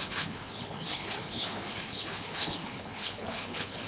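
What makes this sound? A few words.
rag on wood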